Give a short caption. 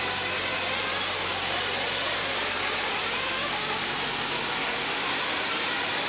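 Several small nitro engines of 1/8-scale RC racing truggies buzzing and revving up and down as they race around an indoor dirt track, heard through an echoing hall full of crowd voices.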